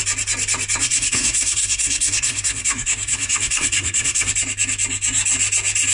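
Flat hand file rasping across a pipe stem held in a lathe chuck, in quick short strokes at about four a second, over a steady low hum. The strokes pause near the end.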